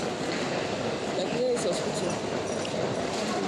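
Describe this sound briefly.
Steady hubbub of a busy airport terminal hall.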